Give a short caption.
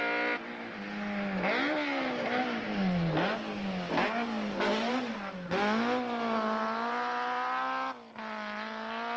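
Rally car engine at full speed, approaching and passing: the revs rise and fall repeatedly through gear changes and lifts, climb in one long pull.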